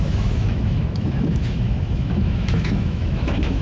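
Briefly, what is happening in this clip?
Coach engine and road noise heard from inside the bus: a steady low drone.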